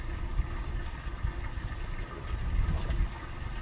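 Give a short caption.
Wind rumbling and gusting on the camera microphone of an open boat, with water lapping at the hull and a faint steady hum underneath.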